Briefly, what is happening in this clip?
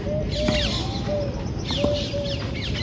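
Tennis rally on a clay court.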